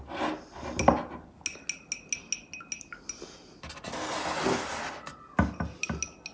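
Pastry brush clinking against a ceramic cup of beaten egg as it is stirred and dipped: a string of quick, light clinks, each with a short ring. About four seconds in there is a brief rustle, then a few more clinks.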